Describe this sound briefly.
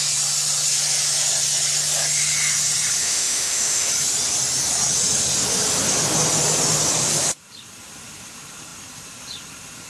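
Water from a garden hose spraying into a bath of chopped flax.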